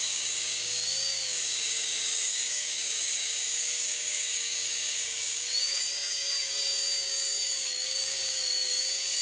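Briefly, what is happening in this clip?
Handheld angle grinder running continuously while its disc cuts along the edge of a fiberglass mould to open it. Its high whine rises and falls in pitch several times.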